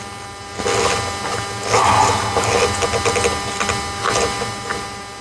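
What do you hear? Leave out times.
Hook-bladed razor tool slicing the sealant seam along the edge of an ABS module's cover, in irregular scraping strokes with sharp clicks, over a faint steady hum.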